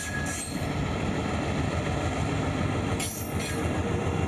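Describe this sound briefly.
ALCo RSD-16 diesel-electric locomotive with its 16-cylinder ALCo 251 engine, hauling an empty coal train and growing louder as it approaches.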